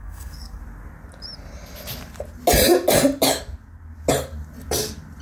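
A sick person coughing: three hard coughs in quick succession about two and a half seconds in, then two more single coughs. A couple of faint, short budgerigar chirps come before the coughing.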